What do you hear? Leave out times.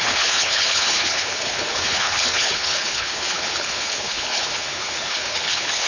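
A spoon stirs and scrapes mutton and spices in an iron kadai.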